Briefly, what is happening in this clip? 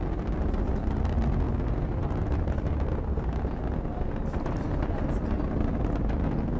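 Atlas V rocket roaring in ascent.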